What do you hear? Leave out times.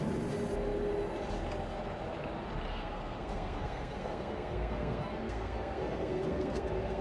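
Wind buffeting the microphone in uneven gusts, over small waves lapping against a rocky shore.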